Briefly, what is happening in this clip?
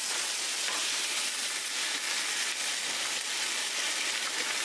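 Rice frying in a small square mess-kit frying pan.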